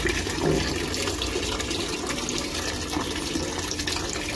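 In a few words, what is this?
washing machine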